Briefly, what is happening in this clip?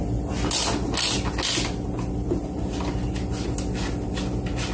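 Socket ratchet clicking as bolts are worked loose from the car's cowl panel.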